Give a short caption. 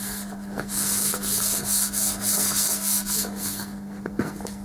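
A sheet of white foil being wrapped around a tube and rubbed smooth by hand.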